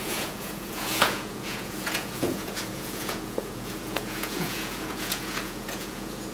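Cat clawing and wrestling with a fabric door scratcher on a tile floor: scattered rustles, scratches and soft clicks of cloth and claws, the loudest about one and a half seconds in, over a faint steady room hum.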